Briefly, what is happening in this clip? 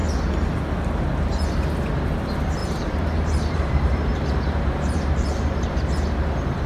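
Steady low outdoor background rumble with scattered short, high bird chirps.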